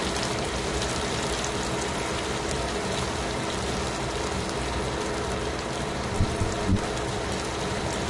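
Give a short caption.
Chicken pieces frying in a stainless steel pan, sizzling steadily, with a few sharp pops or knocks.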